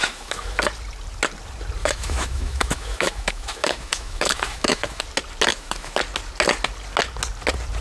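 Training knife striking the bark of a tree trunk in a fast, irregular run of sharp knocks, about four a second.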